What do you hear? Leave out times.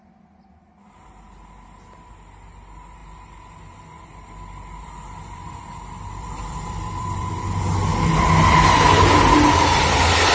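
Freight train of covered hopper wagons passing close by at speed.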